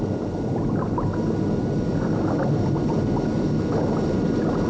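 Underwater film sound of the Lotus Esprit submarine car gliding beneath the sea: a steady low rumble with small scattered bubbling gurgles.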